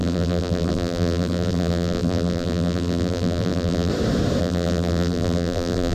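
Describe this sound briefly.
Strong wind buffeting the microphone: a steady low rumbling noise.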